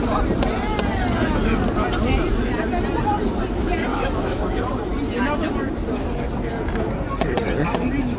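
Vintage R1-9 subway cars running through the tunnel into a station: a steady low rumble of wheels on rail, with a few sharp clicks near the end, under people's voices.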